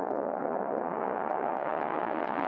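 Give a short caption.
Jet noise from a formation of F-16 fighter jets flying past, a loud, steady rush that grows harsher and higher-pitched as the jets close in.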